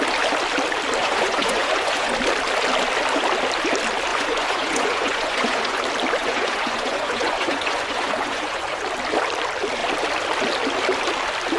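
A stream of running water, steady throughout.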